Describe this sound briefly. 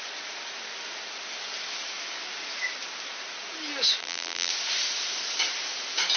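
Food sizzling steadily in hot oil.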